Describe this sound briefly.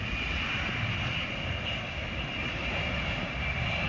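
Y-20 transport aircraft's four turbofan engines running at takeoff power during its takeoff roll: a loud, steady jet roar with a strong high whine.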